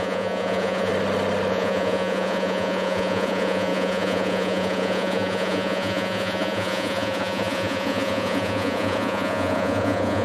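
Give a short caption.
Minneapolis-Moline G-1350 tractor engine idling steadily at an even speed.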